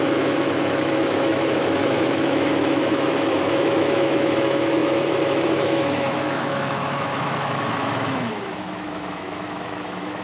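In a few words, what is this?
blender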